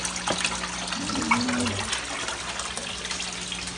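Pump-circulated pond water splashing and trickling steadily, with a steady low hum underneath.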